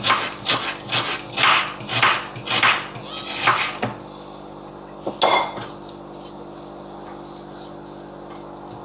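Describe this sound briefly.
Knife chopping an onion on a wooden cutting board.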